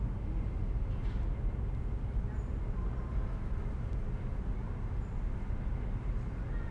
Porto, Travessa Santa Clara - metro train, street ambience
street ambience, metro train crossing on bridge above